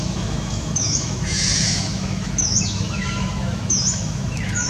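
Birds calling in the background: short high chirps repeating every second or so, with some lower falling notes, over a steady low hum.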